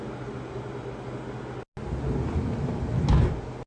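Steady low background hum, then after a cut about two seconds in, handling noise and a drawer sliding shut with one loud thud a little after three seconds in.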